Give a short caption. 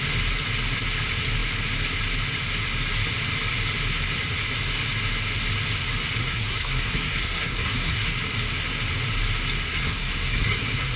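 Heavy rainstorm: a steady wash of rain noise over a strong low rumble.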